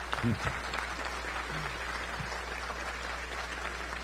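Audience applauding: a steady spread of many hands clapping, fairly faint, with a couple of brief voices from the crowd in the first two seconds.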